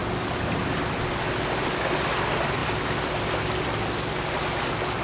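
Steady rush of sea water around a moving ship, with the ship's low engine hum beneath it.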